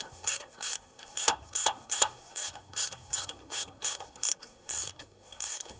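Ratchet wrench clicking as it tightens the nuts on the U-bolts holding hydraulic quick couplers to a steel bracket, with a run of sharp clicks about two to three a second.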